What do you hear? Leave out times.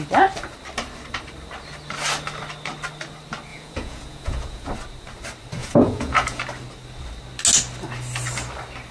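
A series of short, sharp clicks and taps.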